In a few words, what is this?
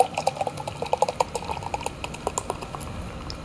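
beer pour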